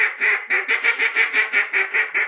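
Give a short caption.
RNT Daisy Slayer wooden duck call blown in long strings of rapid quacks, in several runs with short pauses.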